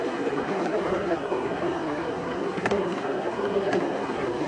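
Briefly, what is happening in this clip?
Semboku Rapid Railway 5000 series electric train running along the line, heard from inside the car: a steady rumble with a low held tone and scattered short clicks.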